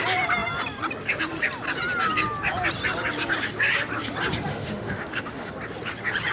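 Egyptian geese and black-headed gulls calling over one another: a dense run of many short overlapping calls, some gliding in pitch.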